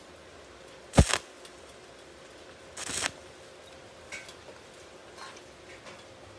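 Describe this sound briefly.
Hammer striking the freshly welded galvanized steel pipe: a few single knocks.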